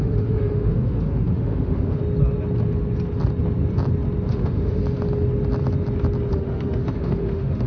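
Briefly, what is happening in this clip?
Jet airliner cabin noise while the plane rolls on the ground.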